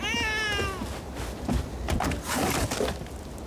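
A baby crying: one wavering wail that falls in pitch over about the first second, followed by scattered knocks and rustling.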